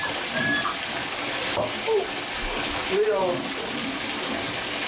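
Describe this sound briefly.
Bath tap running into a partly filled bathtub.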